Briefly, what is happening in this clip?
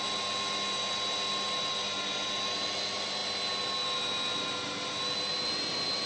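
Magnetic base drill's electric motor running steadily while drilling holes through a steel plate, its whine wavering slightly in pitch.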